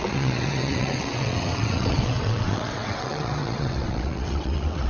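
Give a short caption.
Road traffic driving past on the bridge roadway.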